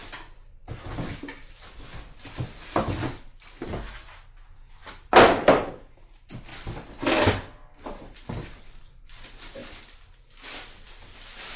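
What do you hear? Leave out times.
Plastic packaging bags crinkling and rustling as high chair parts are handled and pulled out of a cardboard box, with thuds as pieces knock against the box.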